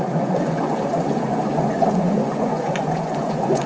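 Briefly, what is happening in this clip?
Underwater ambient noise picked up by a camera on the seabed: a steady, muffled rushing, with a few faint clicks.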